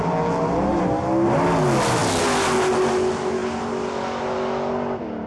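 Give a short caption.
Top Sportsman drag cars' engines at full throttle, launching and running down the drag strip.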